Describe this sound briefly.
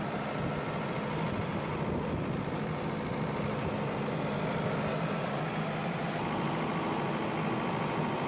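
Isuzu 4LE2 four-cylinder diesel engine of a John Deere 75D excavator, running steadily, heard up close in the open engine compartment.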